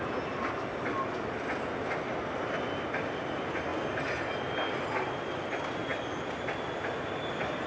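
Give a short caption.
A British Rail diesel locomotive hauling a train of hopper wagons runs past, with the rumble of the train and a high whine that climbs slowly in pitch. In the later part there is a run of quick regular clicks from the wheels over the rail joints.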